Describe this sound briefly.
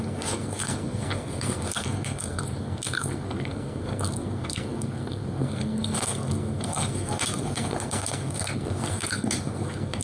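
A person chewing dried, shredded fish snack strips.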